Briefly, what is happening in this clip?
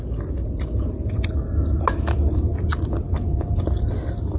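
Close-miked chewing and mouth sounds of someone eating a mouthful of food.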